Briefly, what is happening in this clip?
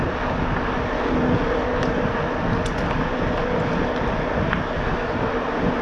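Riding noise on an e-mountain bike with a Bosch Performance Line motor: wind rushing over the action camera's microphone, with a faint steady hum from the drive unit under assist.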